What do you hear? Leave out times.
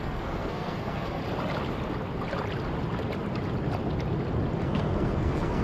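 Shallow sea water washing and swirling over rocks around a snapper held in the shallows, with small splashes from the fish and hands in the water.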